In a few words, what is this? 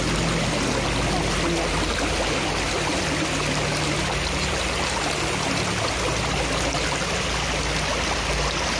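river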